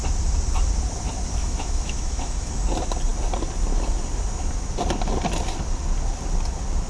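Crunchy kettle-cooked potato chips being chewed, then the crinkle of the chip bag as a hand reaches in for another chip about five seconds in, over a low steady hum.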